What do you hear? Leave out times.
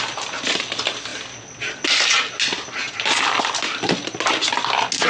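A German shepherd rummaging through a pile of plastic ball-pit balls on a hard floor. The light plastic balls knock and clatter irregularly as the dog pushes into them and moves about.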